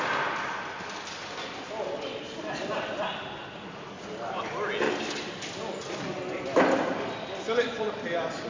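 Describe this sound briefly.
Men talking indistinctly while they manhandle a heavy metal aircraft tailplane, with occasional knocks and thuds as it is shifted into place.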